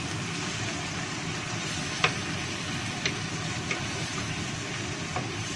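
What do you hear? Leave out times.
Fish, green tomatoes and onions sizzling in a wok with a little water while a wooden spatula stirs them.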